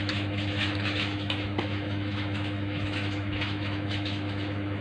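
A small child eating toasted bread: faint soft chewing and mouth noises, over a steady low hum.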